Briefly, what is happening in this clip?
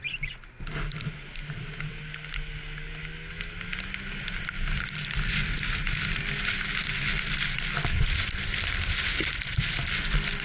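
A sled being towed over snow.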